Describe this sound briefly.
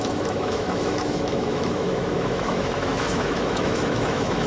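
A car driving slowly along a gravel forest track, heard from inside the cabin.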